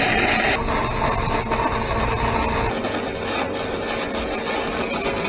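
Electric arc welding on a steel trailer frame: the arc's steady crackling hiss as a weld is laid. The tone shifts about half a second in and again a little past halfway.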